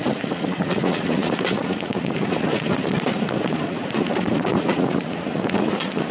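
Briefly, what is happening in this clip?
Moving passenger train heard from outside a carriage window: wind rushing and buffeting the microphone over the steady running noise and rattle of the coach on the track, with dense irregular crackling throughout.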